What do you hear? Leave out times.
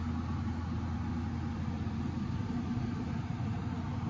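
Light aircraft's piston engine and propeller droning steadily in cruise flight, heard from inside the cockpit.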